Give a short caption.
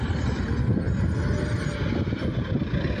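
Caterpillar 950B wheel loader's diesel engine running hard and steady, working under load as the loader pushes sand with its bucket, puffing black exhaust smoke.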